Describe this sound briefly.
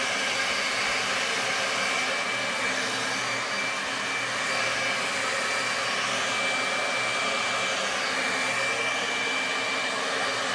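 Handheld hair dryer running steadily, blowing air onto hair held on a round brush: an even rush of air with a thin high motor whine at one pitch.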